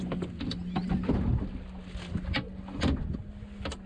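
Steady low hum of a Rhodan bow-mounted trolling motor working to hold the boat on position, with a few sharp knocks from handling at the fish box, the loudest about three seconds in.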